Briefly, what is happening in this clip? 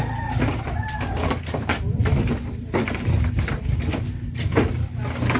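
Footsteps in rubber flip-flops on a bamboo slat walkway, a run of short knocks, over a steady low hum.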